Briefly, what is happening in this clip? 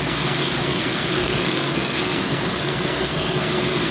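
Meat sizzling as it is sautéed and stirred in a wok, over the steady hum of a running range hood fan.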